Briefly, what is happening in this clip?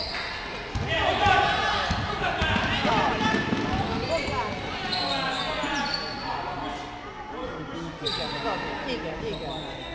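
Basketball being dribbled and bounced on a sports hall floor during a game, with players' shouts echoing in the hall.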